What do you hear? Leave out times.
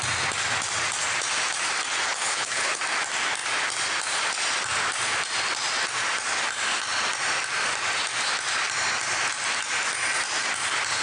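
Audience applauding in a hall.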